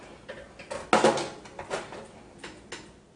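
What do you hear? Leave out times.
Irregular clicks and knocks of parts being handled against a metal PC case while a hard drive is lined up with its mounting holes.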